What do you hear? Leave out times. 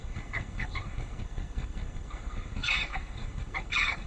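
A small flock of jackdaws calling.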